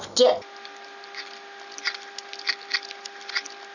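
A rhythmic run of repeated voice sounds breaks off about half a second in. After it come faint, scattered clicks and soft scrapes of a small plastic spoon working in a plastic cup of almond jelly, over a faint steady hum.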